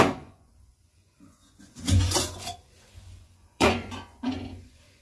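Metal pot lid handled on a cooking pot: a sharp clank at the start, then a cluster of knocks and rattles about two seconds in and two more clanks near the end as the lid comes off.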